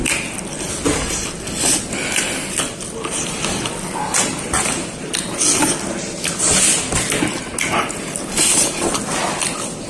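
Soft eating sounds from a person eating instant noodles by hand: scattered small clicks, smacks and squishy rustles of chewing and of fingers gathering the noodles, irregular and quiet.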